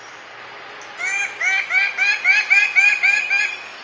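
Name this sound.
bird-of-paradise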